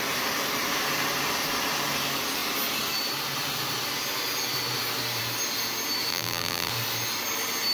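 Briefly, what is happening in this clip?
Angle grinder with a knotted wire wheel running steadily, scrubbing caked-on crud off the wheel flange of a Mopar 8 3/4 rear axle shaft.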